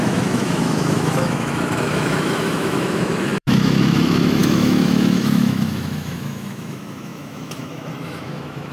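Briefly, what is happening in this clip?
Small motorcycles passing along a street, their engines swelling and fading several times.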